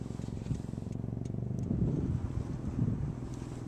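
Car engine idling with a steady low hum, heard from inside the vehicle.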